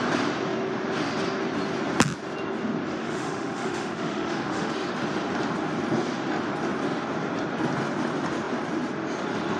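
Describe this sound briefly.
R188 subway train running at speed on elevated track, heard from inside the car: a steady rumble of wheels on rail with a low hum.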